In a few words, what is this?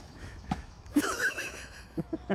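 laughter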